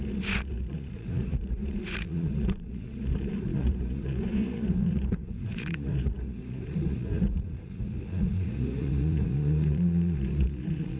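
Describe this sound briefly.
Yamaha jet ski engine running hard at speed, its pitch rising and falling again and again as the throttle and the craft's load change over the waves, with rushing water and spray. Several sharp slaps come at irregular intervals as the hull hits the chop.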